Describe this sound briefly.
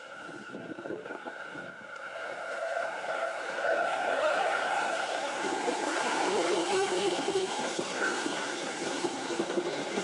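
Tobu 50070-series electric train pulling out of the station.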